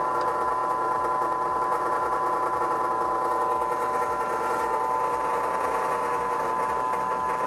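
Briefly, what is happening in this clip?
Motor of a WEN 4214T benchtop drill press running free with the chuck spinning and no bit cutting, a steady whine.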